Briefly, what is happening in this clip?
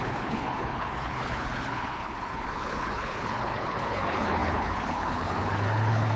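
Mountain bike's knobby Maxxis tyres rolling over loose gravel with a steady crunching hiss, heard through wind noise on the action camera.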